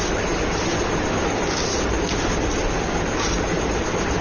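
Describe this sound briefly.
Crickets trilling steadily, a continuous high-pitched pulsing chirr.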